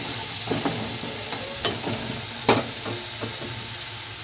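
Chopped onions and tomatoes sizzling steadily in hot oil in a kadhai while a spatula stirs them, knocking sharply against the pan a few times, loudest twice in the middle. The tomatoes are being fried down until they soften.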